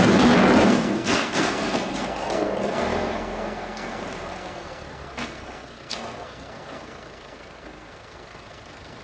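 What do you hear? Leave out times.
Backhoe loader's engine running while its front bucket rips a tiled pillar and metal frame away.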